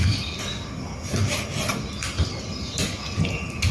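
Kitchen knife slicing raw chicken thigh on a plastic cutting board: soft cutting and scraping with about eight sharp, irregular taps of the blade on the board.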